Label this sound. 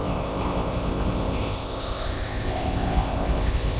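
aircraft engine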